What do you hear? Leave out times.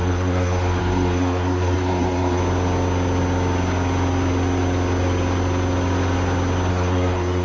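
Single-engine light airplane's piston engine and propeller at full power in a steep takeoff climb: a steady drone with a strong low hum.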